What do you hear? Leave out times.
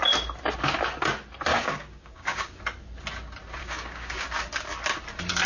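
Plastic toy packaging (clear blister packs and wrappers) being handled and pulled apart, with many short crinkles, clicks and rattles.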